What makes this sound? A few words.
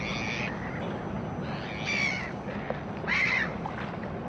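gull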